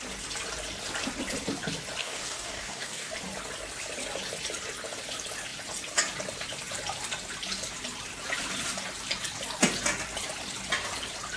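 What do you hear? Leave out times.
Running water splashing steadily, with scattered clinks and a couple of sharper knocks.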